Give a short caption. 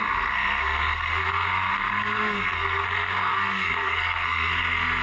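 BMW R 1200 GS boxer-twin engine running under way, its pitch repeatedly rising under throttle and dropping back, over a steady rush of wind and road noise.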